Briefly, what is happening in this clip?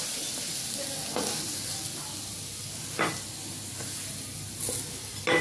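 A spatula scraping and knocking against a non-stick wok as cooked spiced potato filling is scooped out onto a plate, with three sharp knocks over a steady hiss.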